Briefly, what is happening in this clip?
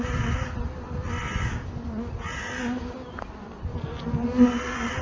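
Honeybees buzzing in short on-and-off hums around a hive being raided.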